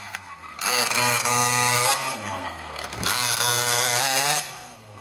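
Two-stroke petrol engine of a large-scale Raminator RC monster truck, revved hard twice for about a second each time. The pitch climbs, holds, then drops back, with quieter running in between.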